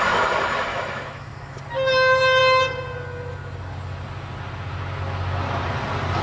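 Diesel locomotive horn sounding one blast of about a second, its pitch sagging slightly as it dies away. The low drone of the approaching locomotive's engine and train then grows steadily louder. Before the horn, the rolling noise of a passing train fades out.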